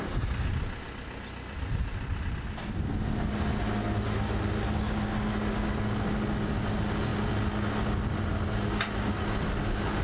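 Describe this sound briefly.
Case backhoe loader's diesel engine running under load as it pushes a steel shipping container across the dirt.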